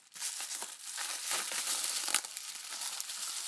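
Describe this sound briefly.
Bubble wrap packaging being handled and unwrapped by hand, a dense crinkling rustle full of sharp little clicks.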